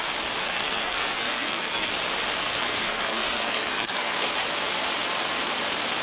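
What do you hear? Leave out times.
Steady, even rushing hiss on a nursery baby-monitor camera's audio, like rain or running water, starting abruptly.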